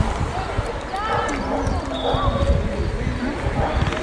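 Distant shouts and calls from football players and onlookers, over a low rumble.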